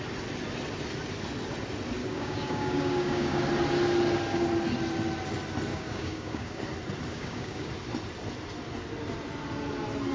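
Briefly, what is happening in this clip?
A Medha-equipped electric multiple unit local train approaches and runs past, its wheels clattering over the rails.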